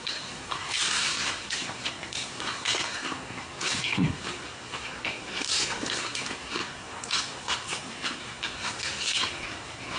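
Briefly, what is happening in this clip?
Close-up biting and chewing of a toasted wheat-bread sub sandwich, the crunchy crust crackling in repeated bursts between quieter chewing.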